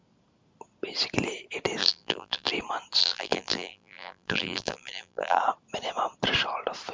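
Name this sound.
whispering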